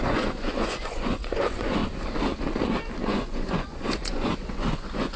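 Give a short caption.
A slab of soft, frosty freezer ice being bitten and chewed: a quick, irregular run of crisp crunches.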